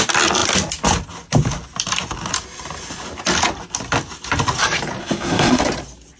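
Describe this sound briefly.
An action figure being worked out of its packaging.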